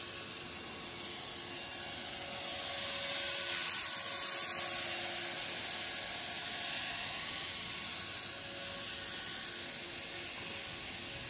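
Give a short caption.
CopterX 450 electric RC helicopter in flight, its motor and rotors making a steady high-pitched whine.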